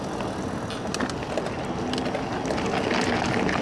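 Mountain bike rolling over a rough dirt and rock trail: tyres crunching on the surface, with scattered clicks and rattles from the bike, getting a little louder toward the end.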